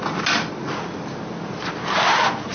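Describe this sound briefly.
Cloth rod sleeve and packaging being opened and pulled off a new fishing rod.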